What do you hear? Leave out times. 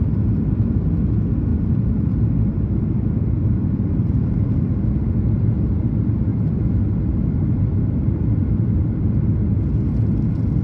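Cabin noise of a Boeing 737-800 airliner: a steady, loud low rumble of its CFM56 jet engines and rushing airflow, heard from inside the cabin.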